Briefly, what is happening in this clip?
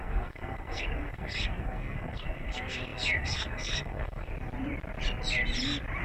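Bimaculated lark calling faintly: runs of short, high chirps in quick clusters, many sliding down in pitch.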